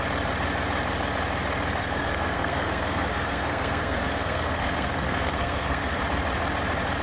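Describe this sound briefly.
Mercedes-Benz OM642 3.0-litre V6 common-rail turbo diesel idling steadily.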